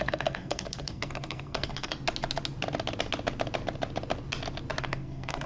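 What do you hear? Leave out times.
Topre-switch keyboard in a TAYCAN by DN case with an aluminum plate being typed on fast and steadily, a dense run of keystrokes.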